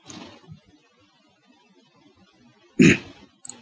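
A single sharp cough about three seconds in, followed shortly by a short mouse click.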